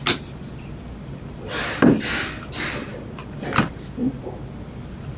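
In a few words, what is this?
trading cards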